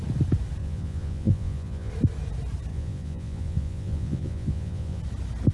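Handling noise on a handheld camera: several soft low thuds, the loudest a little past one and a half seconds in and near the end, over a low steady hum.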